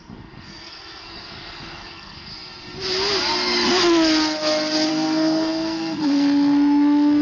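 Porsche 911 GT3 rally car's flat-six engine approaching and going past at speed, very loud from about two and a half seconds in. Its note wobbles as the car goes by, then holds steady, with a small drop in pitch and a jump in level about six seconds in.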